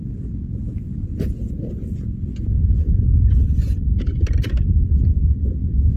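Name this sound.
wind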